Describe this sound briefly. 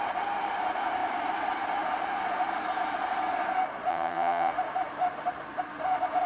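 Countertop electric blender blending thick sweet potato pudding batter: a few short bursts.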